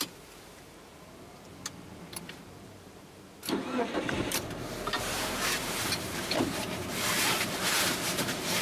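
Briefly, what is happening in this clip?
A few clicks.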